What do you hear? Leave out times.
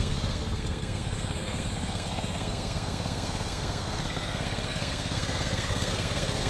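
Power tiller's single-cylinder diesel engine chugging steadily under load as its rotavator churns through wet paddy mud.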